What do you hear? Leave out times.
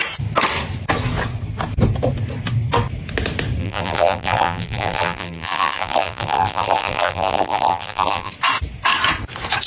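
Hands handling skincare packaging close to the microphone: a cream jar's lid being twisted, and sachets, a plastic tray and a paper carton being picked up and opened. These make many small clicks, taps and rustles in quick succession.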